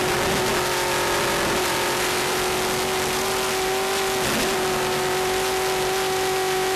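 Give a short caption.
Vintage Mustang race car's V8 engine at racing speed, heard from inside the car.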